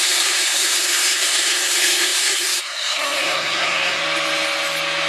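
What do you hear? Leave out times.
Angle grinder with a thin cutoff wheel cutting through black steel stovepipe: a steady, hissing grind that shifts in tone and level a few times as the cut works around the pipe.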